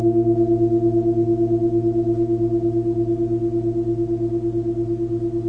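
Nepalese singing bowl, 24 cm and pitched at about 111 Hz (A), ringing on with several overtones over its low fundamental and slowly fading. Its tone wobbles evenly, about five pulses a second.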